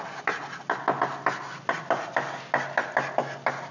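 Chalk writing on a blackboard: a quick, irregular run of sharp taps and short scrapes as the letters are formed, about four a second, over a faint low steady hum.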